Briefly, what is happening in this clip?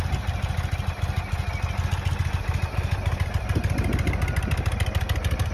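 Indian Springfield's Thunder Stroke 111 air-cooled V-twin engine running at idle with a low, lumpy beat.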